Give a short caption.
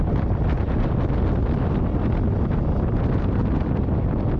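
Wind buffeting the microphone on a moving Royal Enfield Meteor 350, with the bike's single-cylinder engine running beneath it. The sound holds steady with no gear changes or revs standing out.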